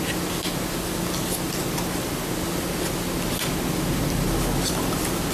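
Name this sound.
playing cards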